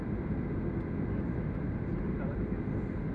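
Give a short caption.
Steady cabin noise inside a Boeing 737-800 on approach: the deep rumble of its CFM56 engines mixed with the rush of air along the fuselage, unchanging in level.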